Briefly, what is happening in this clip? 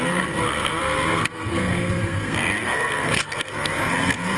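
Motocross bike engine revving up and down as the rider works the throttle and gears, with short drops when the throttle is cut. Wind rushes over the helmet-mounted microphone.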